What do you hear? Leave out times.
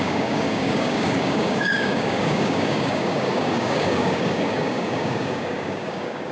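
Freight train's container wagons rolling past close by: a steady rumble and clatter from the wheels on the rails.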